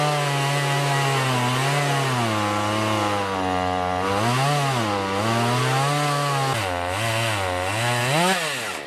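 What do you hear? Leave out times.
Two-stroke chainsaw on an Alaskan chainsaw mill running at full throttle while ripping a board off a log, its pitch sagging and recovering several times as the chain loads up in the cut.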